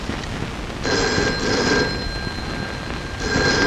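Telephone ringing: two rings, each about a second long, the first about a second in and the second near the end.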